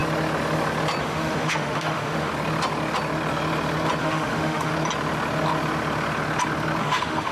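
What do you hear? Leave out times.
A heavy machine's engine idling steadily, an even low hum.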